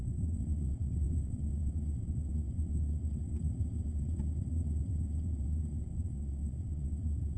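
Deep, steady rumble of a bushfire burning close by in forest, with a thin high steady whine over it.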